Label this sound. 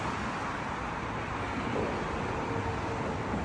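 traffic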